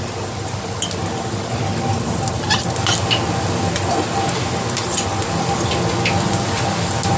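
Light, irregular clicks and scrapes of a steel spoon and fork against each other as small lumps of coconut-jaggery filling are pushed off onto rice batter in a wok, heard over a faint steady hum.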